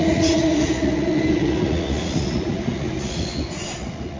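South Western Railway Class 456 and Class 455 electric multiple units passing close as they pull away, wheels rumbling on the rails with a steady high tone over them. The sound is loudest in the first second or two and fades as the last car goes by.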